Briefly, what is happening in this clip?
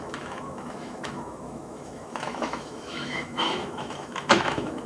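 Hands handling a plastic LED T5 tube fitting and its small plastic clips on a hard surface.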